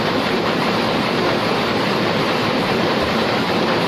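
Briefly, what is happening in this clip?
Heidelberg SORMZ two-colour sheet-fed offset printing press running, a steady mechanical noise of its cylinders, inking rollers and sheet feed at an even level throughout.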